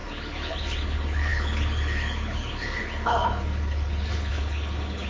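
Birds chirping, with many short, repeated chirps, over a steady low hum. One brief, louder call comes about three seconds in.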